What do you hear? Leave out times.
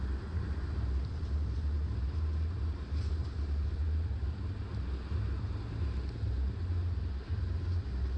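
BMW R1150RT's boxer-twin engine idling with a steady low rumble while the motorcycle stands still.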